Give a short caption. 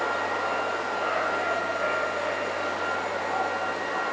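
Constant hubbub of many voices echoing in a large exhibition hall, with a steady high whine and a low hum running underneath.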